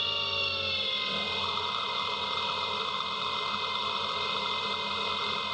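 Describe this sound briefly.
CNC lathe turning a metal bar.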